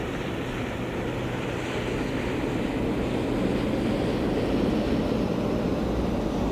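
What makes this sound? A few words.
jet engine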